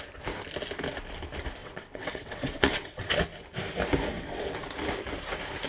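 Cardboard box being handled and opened by hand: irregular scraping, rustling and light knocks of cardboard.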